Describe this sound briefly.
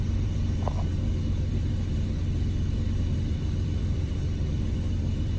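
Steady low rumble with a faint constant hum, unchanging throughout, like a running machine.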